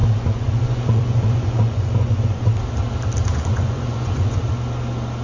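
Typing on a laptop keyboard: light, quick key clicks starting about halfway through, over a steady low hum.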